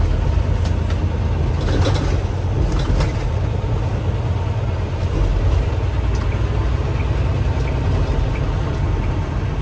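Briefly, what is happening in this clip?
Semi-truck's diesel engine and road noise heard inside the cab, a steady low rumble as the truck drives and gains speed.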